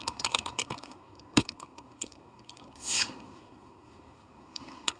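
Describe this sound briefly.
Typing on a computer keyboard.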